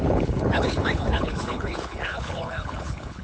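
Wind buffeting the microphone over open water, a low rumble that is loudest at first and eases off, with faint voices in the background.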